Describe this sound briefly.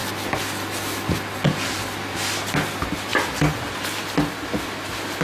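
Hands kneading a semolina dough on a wooden worktop: about ten irregular soft knocks and taps as the dough is pressed, folded and pushed against the wood.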